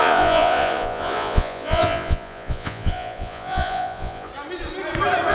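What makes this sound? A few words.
basketball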